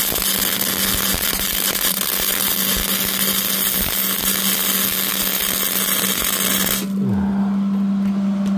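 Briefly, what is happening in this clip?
Aluminium MIG welding with a spool gun under argon: the arc crackles and hisses steadily.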